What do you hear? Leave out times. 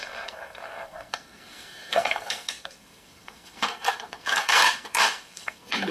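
Hand ratchet clicking in short runs as bolts on a motorcycle's front fork are turned, with metal tool clinks in between.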